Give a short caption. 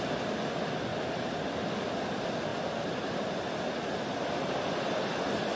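Ocean surf.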